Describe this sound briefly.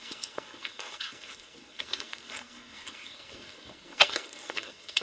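Scattered knocks and clinks of cookware being handled.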